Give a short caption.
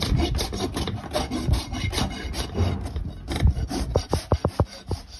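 Farrier's rasp filing a horse's hoof.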